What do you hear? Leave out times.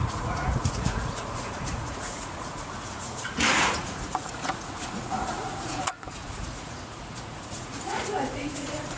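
Horse's hoofbeats thudding on sand arena footing as it trots past.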